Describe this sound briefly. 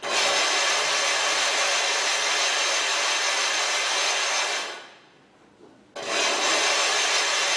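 A sharpening stone being lapped flat, rubbed with loose lapping grit.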